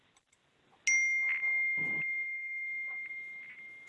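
A single high, bell-like ding starting suddenly about a second in and slowly fading over about three seconds.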